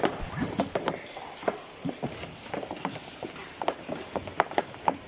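Irregular sharp clicks and taps, a few a second and uneven in strength, over a faint steady hiss.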